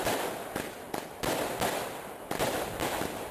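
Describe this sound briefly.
Marijn Vuurwerk 'Wil Wil Wel' firework cake firing.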